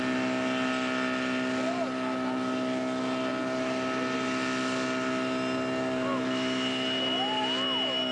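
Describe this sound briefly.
Portable fire-pump engine running hard.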